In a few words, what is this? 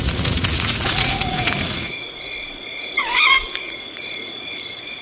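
campfire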